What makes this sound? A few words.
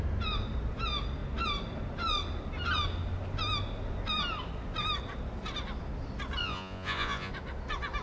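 bird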